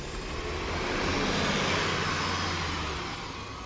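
A 2015 Gillig Advantage transit bus drives past close by and away. Its engine and tyre noise swell to a peak about one and a half seconds in, then fade as it pulls off down the street.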